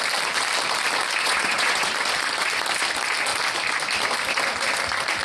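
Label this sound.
applause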